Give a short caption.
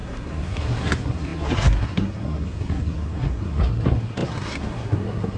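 Wind rumbling on the microphone over water slapping and splashing against the hull of a boat on open ocean swell.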